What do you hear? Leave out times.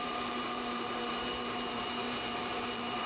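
Osterizer blender running, its motor humming steadily as it blends a watery mix of chopped vegetables.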